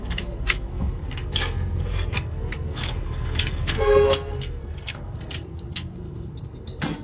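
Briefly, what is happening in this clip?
Repeated metal clinks and taps of a tubular box spanner and bar working the axle nut on a truck wheel hub, over a steady low rumble.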